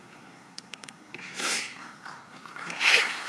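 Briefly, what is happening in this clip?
Two sharp, tearful breaths or sniffs close to the lectern microphone.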